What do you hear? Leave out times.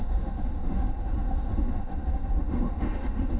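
Electric commuter train running steadily on the rails, heard from inside the front car: a continuous low rumble with a steady motor hum and occasional faint ticks from the wheels.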